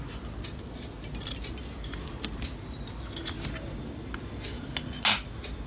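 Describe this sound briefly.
Light plastic clicks and taps from handling a boAt Airdopes 131 Pro earbud charging case.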